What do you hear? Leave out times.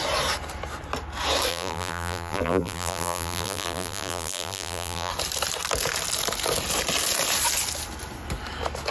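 Clear plastic wrap and cardboard of a Panini Mosaic football card box being torn open and handled: irregular crinkling, crackling and tearing.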